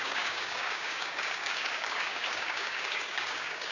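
Audience applauding: a dense, steady clapping from many people.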